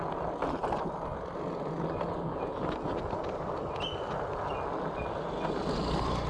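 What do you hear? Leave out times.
Wind buffeting the microphone and tyre rumble as an e-bike rides over a rough, cracked concrete road.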